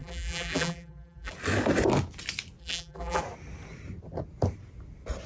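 Blue painter's tape being peeled off a plastic cutting mat, in short tearing, crinkling pulls. A sharp knock about half a second in is the loudest sound, with smaller clicks later.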